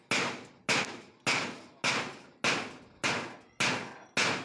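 Hammer blows in a steady, even rhythm, a bit under two a second, each a sharp strike with a short ring, as a crossbeam is nailed to a wooden pole frame.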